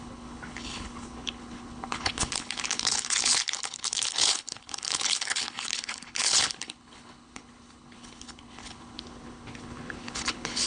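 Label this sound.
booster pack wrapper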